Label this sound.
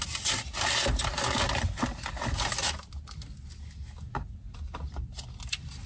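food packaging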